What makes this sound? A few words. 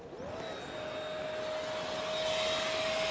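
airbag fan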